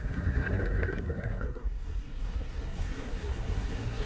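A loud, low rushing rumble like wind or surf, with a hiss that swells in the upper range in the second half.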